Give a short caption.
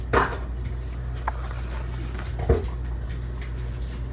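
Scattered clicks and taps of a fork against a foil pie tin as cheesecake is eaten and the tin is handled, over a steady low hum.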